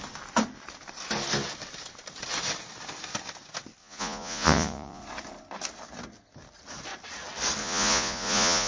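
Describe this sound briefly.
Snow being swept and scraped off a truck's metal bonnet by gloved hands in repeated swishes.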